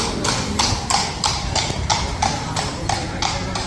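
Horse's hooves clip-clopping at a steady walk, about three even strikes a second.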